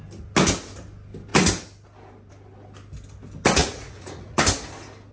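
Pneumatic nail gun firing four times, about a half, one and a half, three and a half and four and a half seconds in, sharp cracks as nails are driven through wooden floorboards into the subfloor. Near the end a steady rushing noise takes over.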